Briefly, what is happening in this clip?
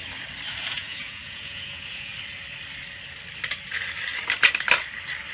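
Battery-powered Thomas & Friends toy engines running on plastic track.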